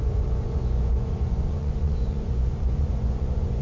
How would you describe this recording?
In the bank, Dogs barking, The distant sound of fishing vessels, Birds singing, Zoom H2n MS +XY